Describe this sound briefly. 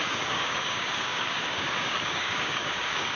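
Angle grinder running continuously with its abrasive disc pressed against a rusty steel scissor blade, grinding off rust: a steady grinding hiss with a high, even motor whine.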